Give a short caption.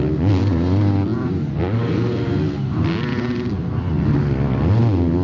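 Factory Yamaha four-stroke motocross bikes revving hard, the engine note climbing and dropping again and again as the throttle is opened and chopped.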